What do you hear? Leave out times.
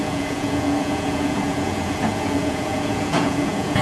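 Narrow-gauge steam locomotive standing and hissing steam steadily.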